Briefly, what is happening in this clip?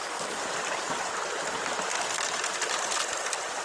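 Shallow river running steadily over a rocky riffle, with a few sharp knocks scattered through.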